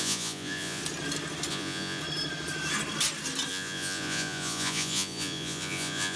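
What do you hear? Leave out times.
Enerpat scrap metal shredder running with a steady hum as its rows of cutter discs turn.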